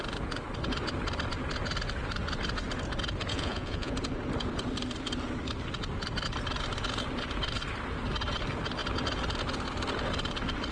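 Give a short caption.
Mountain bike being ridden along a trail: a loud, steady rush of tyre and wind noise, with frequent small rattles and knocks from the bike.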